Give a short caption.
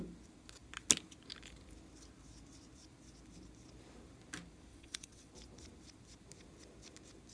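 Small plastic clicks and taps from lipstick tubes being handled over a glass tray, with the tip clinking on the glass.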